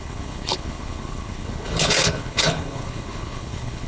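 A single short click, then a cluster of sharp clicks and a clunk about two seconds in, and one more click: a Proctor Silex toaster's carriage lever being pressed down and latching as it is switched on.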